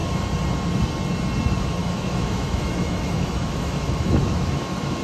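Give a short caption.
Steady low rumble and hiss of ship ambience, machinery and wind.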